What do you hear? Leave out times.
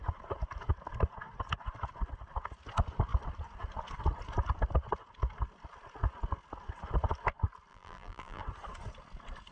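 Mountain bike being ridden over a rough trail: constant irregular rattling and knocking from the bike and tyres, with gusty low rumble on the microphone.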